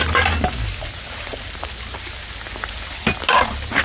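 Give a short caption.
Dishes being washed by hand in a plastic basin: irregular clinks, knocks and rattles of bowls and utensils.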